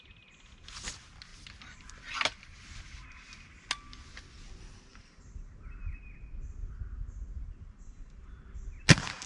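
Suppressed .30 calibre Hatsan Mod 130 QE break-barrel air rifle fired once, a single sharp shot about nine seconds in and the loudest sound here. Before it come a few clicks and clacks of the rifle being handled and brought up to aim.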